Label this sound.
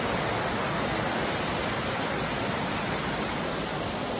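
stream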